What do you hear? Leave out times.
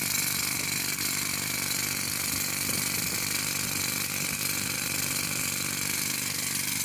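Toyo TY24 pneumatic rock drills hammering steadily as they bore into granite, a continuous, unbroken drilling noise.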